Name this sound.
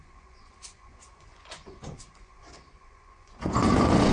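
two-stroke engine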